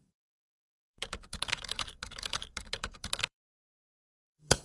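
Typing on a computer keyboard: a quick run of keystrokes lasting about two seconds, then two sharp clicks near the end.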